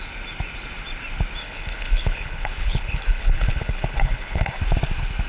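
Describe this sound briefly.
Riverside ambience through a body-worn camera: wind noise rumbling on the microphone.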